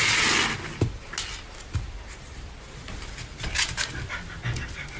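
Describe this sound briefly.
A puppy moving against a wooden floor and cabinet.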